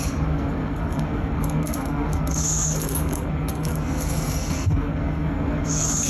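Barn owls giving their hissing snore call, four short rasping hisses about half a second each, spaced a second and a half to three seconds apart. A single dull thump about four and a half seconds in is the loudest sound.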